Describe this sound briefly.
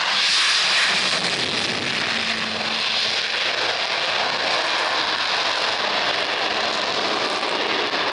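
Avro Vulcan XH558's four Rolls-Royce Olympus turbojets at full power through the takeoff and steep climb-out.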